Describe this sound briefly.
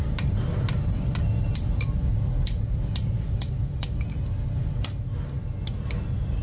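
Hammer blows on red-hot steel on a small anvil as a blacksmith's tong blank is forged.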